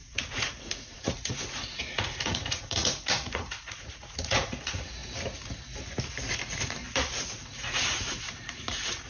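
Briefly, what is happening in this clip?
Stiff cross-stitch fabric rustling and crinkling as it is pressed into a plastic Nurge embroidery hoop, with scattered sharp clicks and taps of the plastic frame.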